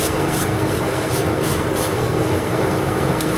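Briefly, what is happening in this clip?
Steel wool rubbed by hand over the metal parts of a WWII German mortar.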